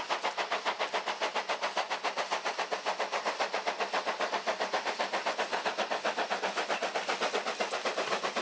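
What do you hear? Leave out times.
Steam locomotive, an Ivatt Class 2MT 2-6-0, chuffing with steady rapid exhaust beats.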